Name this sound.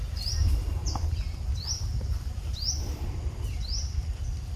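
bird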